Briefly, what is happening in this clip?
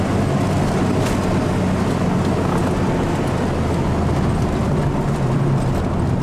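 A car's engine heard from inside the cabin, accelerating hard through the gears.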